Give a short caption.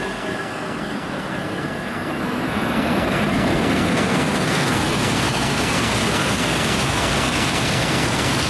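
A Tsubasa Shinkansen runs slowly through on the passing track and draws to a stop.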